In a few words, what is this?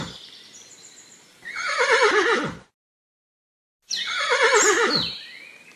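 horse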